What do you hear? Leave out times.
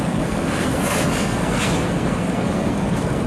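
Steady engine and road noise of a moving car.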